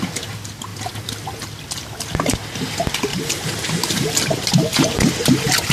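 Thick grease pouring out of a plastic jug into a barrel of bread, with irregular small splats and gurgles that grow busier in the second half.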